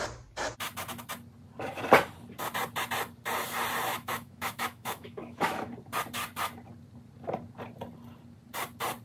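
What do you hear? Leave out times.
Airbrush spraying paint onto a lure blank in many short, irregular hissing bursts as the trigger is pressed and released, over a low steady hum.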